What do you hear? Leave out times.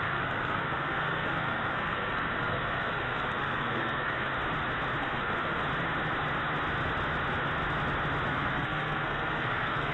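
JRC H8C quadcopter's four motors and propellers whirring steadily in flight, recorded loud and close by its onboard camera: a steady low hum and a higher whine over a rushing wash of prop noise.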